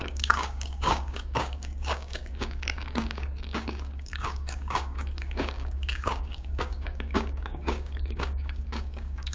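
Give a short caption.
Close-miked chewing of a croquant choux pastry (크로칸슈) with a crisp cookie crust and custard filling, its crust crunching and crackling throughout.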